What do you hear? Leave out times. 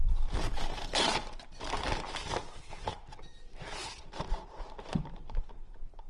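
Brown packing paper crinkling and rustling in irregular bursts as a brake disc is unwrapped in its cardboard box.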